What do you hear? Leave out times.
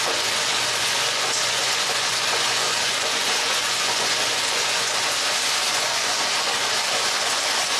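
Beef chuck roast searing in hot oil in a nonstick skillet.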